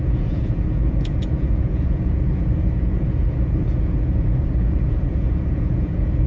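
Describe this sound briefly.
Steady low rumble of a moving car heard inside the cabin, with a few faint light clicks.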